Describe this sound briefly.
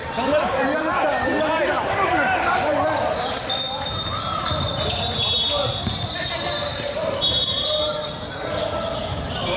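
Basketball game sounds in a large gym: a ball bouncing on the hardwood floor, occasional high sneaker squeaks, and indistinct voices of players and spectators calling out.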